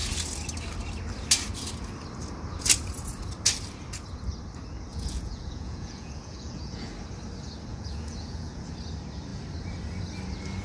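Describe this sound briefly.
Handling of a steel tape measure.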